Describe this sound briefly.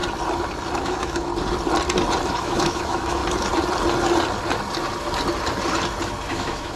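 Motor-driven meat grinder running steadily with a constant hum, crackling as it grinds raw chicken with its bones.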